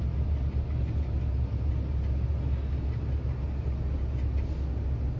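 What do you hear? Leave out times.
Heavy truck driving, its engine and road noise making a steady low rumble inside the cab.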